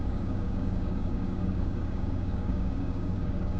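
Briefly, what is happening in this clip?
A steady low machine hum with several steady tones in it, unchanging in level.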